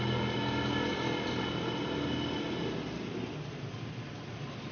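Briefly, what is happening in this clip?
A motor vehicle engine running steadily close by on the street over street noise.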